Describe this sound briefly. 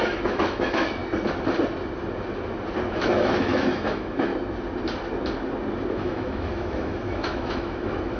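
Electric commuter train running over jointed track and switches, heard from its rear cab.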